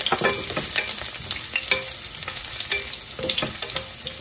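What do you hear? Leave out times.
Chopped garlic sizzling in hot olive oil in a stainless steel pan, stirred with a wooden spoon that scrapes and taps against the pan with many short ticks.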